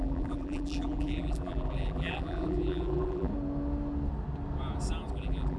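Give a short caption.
Porsche 991 GT3 naturally aspirated flat-six with an upgraded exhaust, revved hard under acceleration.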